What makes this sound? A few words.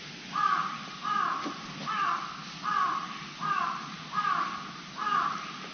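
crow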